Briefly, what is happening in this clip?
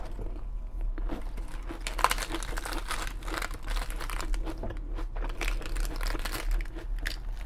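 Crisp raw iceberg lettuce being bitten and chewed close to the microphone in a run of sharp, wet crunches. Between bites, leaves are torn and crinkled off the head by hand.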